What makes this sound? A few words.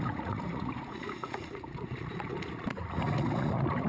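underwater bubbles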